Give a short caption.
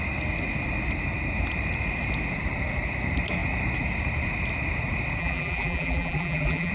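Steady high-pitched trilling chorus of tree frogs, with a wood fire crackling.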